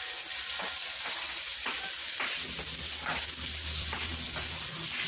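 Flour-coated meatballs shallow-frying in hot oil in a pan: a steady sizzle with occasional sharp pops spread through it.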